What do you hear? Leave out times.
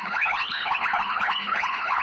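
Guinea pigs wheeking.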